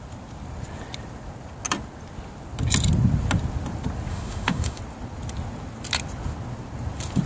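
Screwdriver working the Torx screws of a 2013 VW Passat TDI's diesel fuel filter housing: a few faint scattered metallic clicks and ticks of the bit and screws, with a low rumble for about a second around two and a half seconds in.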